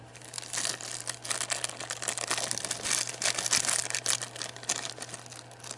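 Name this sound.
plastic bag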